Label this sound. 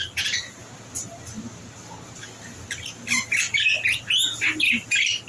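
bird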